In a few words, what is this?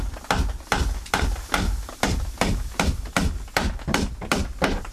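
hammer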